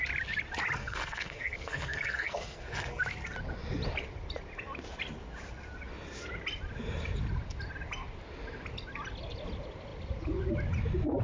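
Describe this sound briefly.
Young domestic turkeys calling in a flock.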